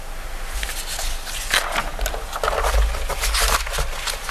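Rustling, scraping and low thuds close to a lectern microphone, loudest about halfway through.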